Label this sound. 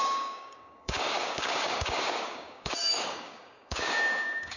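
pistol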